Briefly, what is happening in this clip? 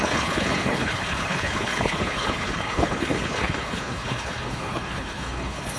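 City street traffic noise: a steady low rumble of passing vehicles.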